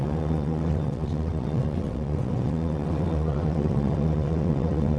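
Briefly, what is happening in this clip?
Onboard sound of a Scania Enviro400 double-decker bus cruising at speed: a steady engine and drivetrain drone over tyre and road noise.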